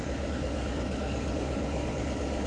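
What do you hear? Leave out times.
Diesel-hauled passenger train running steadily, heard from one of its coaches: a constant low drone from the diesel locomotive over the rolling noise of the coaches on the rails.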